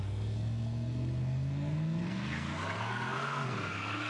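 Pickup truck doing a burnout. The engine revs up in pitch, and from about halfway the spinning rear tyres squeal loudly.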